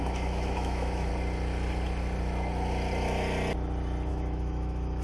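Yamaha EF2000iS portable inverter generator on the bowfishing boat, running steadily at one constant pitch, a low hum with its overtones. A hiss over it cuts off suddenly about two-thirds of the way through.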